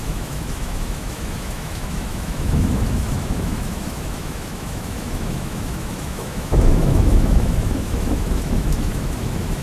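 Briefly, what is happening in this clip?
Steady rain with rolling thunder.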